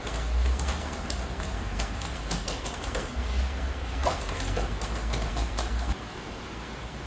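Typing on an M1 MacBook Air's built-in scissor-switch keyboard: quick, irregular key clicks that stop about five and a half seconds in.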